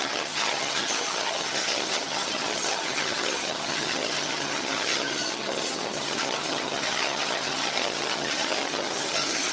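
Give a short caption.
Freight train of open hopper wagons passing close by at a level crossing: a loud, steady rumble and clatter of steel wheels on the rails, with high wheel squeals.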